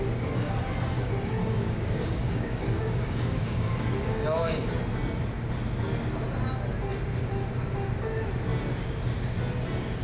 In convenience stores inside, Air conditioning, sound, Hot weather
Sony PCM D50+ Soundman OKM II
New Taipei City, Taiwan